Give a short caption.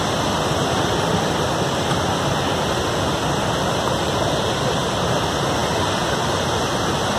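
Steady rushing of water, even and unbroken, from falling water out of sight.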